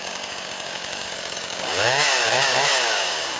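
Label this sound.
chainsaw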